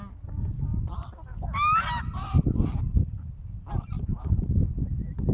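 Geese honking, a string of calls with the loudest about one and a half seconds in, over a steady low rumble.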